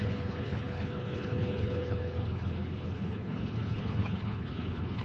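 G-scale model freight train running on outdoor track: a steady rumble of wheels and motors, with a thin whine that stops about two seconds in. A single click near the end.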